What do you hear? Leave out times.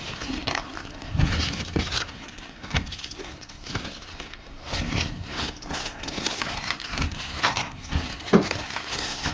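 Clear plastic stretch wrap crinkling and crackling irregularly as it is handled and pulled off a new tire.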